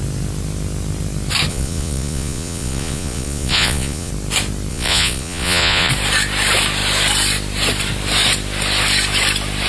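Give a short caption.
A small shovel scraping and digging into soil.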